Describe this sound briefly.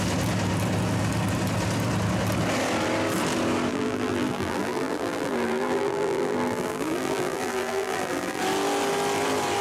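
Drag-car V8 engines.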